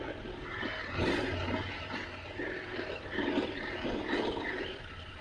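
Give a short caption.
Adventure motorcycle's engine running on a steep loose-gravel climb, its note rising and falling with the throttle as the bike slows for tight turns, over a rough rush of wind and tyres on gravel.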